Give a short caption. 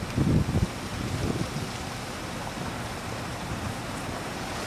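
Outdoor street noise of wind on the microphone and road traffic.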